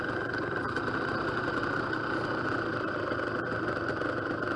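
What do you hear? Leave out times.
Vintage trials motorcycle engine running at low revs, picked up close by a microphone mounted on the bike.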